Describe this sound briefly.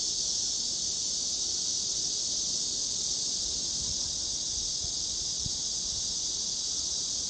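Insect chorus: a steady, unbroken high-pitched hiss of many insects calling at once.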